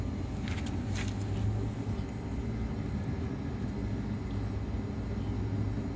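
A steady low motor hum, with a few short clicks about half a second in.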